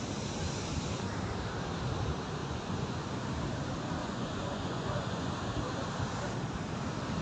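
Muddy flash flood rushing down a gorge: a loud, steady rush of churning water, mud and debris.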